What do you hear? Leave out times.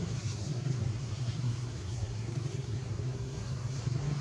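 A motor running steadily with a low, even drone.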